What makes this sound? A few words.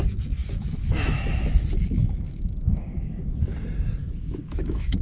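breathing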